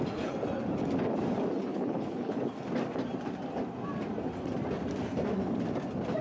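Two-foot narrow-gauge railcar rolling along the track: a steady rumble of wheels on rail, with a few clacks over rail joints.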